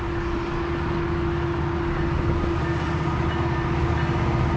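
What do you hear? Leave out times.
Norfolk Southern SD60E locomotive's air horn blowing as the freight approaches.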